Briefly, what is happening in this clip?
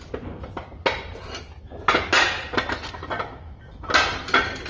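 Irregular clanks and knocks of a jet boat's removed steering nozzle and reverse bucket assembly being handled and shifted on a concrete floor, its parts knocking together.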